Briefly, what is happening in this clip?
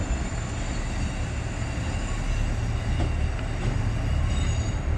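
KiHa 85 diesel multiple unit rolling slowly over the points and passing beneath.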